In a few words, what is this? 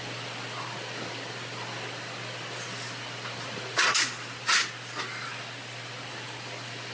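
dumbbells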